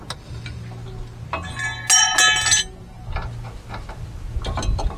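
Hand tools and metal parts clinking and ticking against a truck's front hub and suspension, with a burst of bright, ringing metal clinks about one and a half seconds in.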